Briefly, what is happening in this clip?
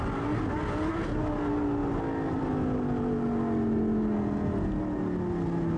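Lamborghini Gallardo LP560-4's V10 through an Armytrix aftermarket exhaust, heard from inside the cabin.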